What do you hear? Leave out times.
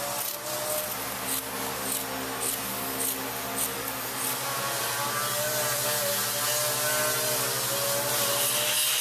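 A steady machine hum with scattered light clicks.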